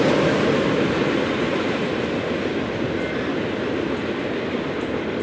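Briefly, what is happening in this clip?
Freight cars loaded with steel coils rolling past at track level, wheels rumbling and clicking over the rail joints.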